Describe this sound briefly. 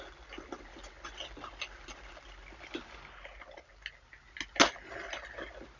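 Printed wrapping paper inside a cardboard box being rustled and folded back by hand.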